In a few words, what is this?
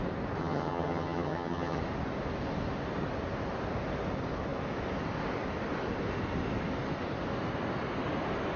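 jet aircraft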